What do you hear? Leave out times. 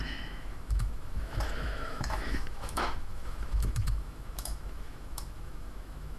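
Irregular clicking of a computer keyboard and mouse as shortcut keys are pressed, scattered sharp clicks with a couple of dull low thumps among them.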